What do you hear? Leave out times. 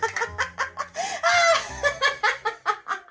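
A person laughing.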